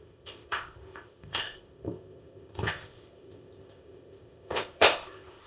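Scattered short clicks and knocks, about seven of them, the loudest about four and a half seconds in: the plastic housing of a Paslode IM350 framing nail gun and small hand tools being handled and set down on a towel-covered bench.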